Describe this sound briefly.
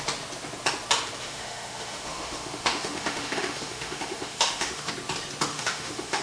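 Typing on a MacBook laptop keyboard.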